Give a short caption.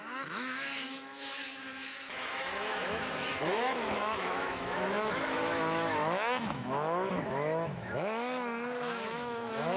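Several racing snowmobile engines revving hard, their pitch swooping up and down over and over as the sleds accelerate and back off through the jumps, with more than one engine heard at a time.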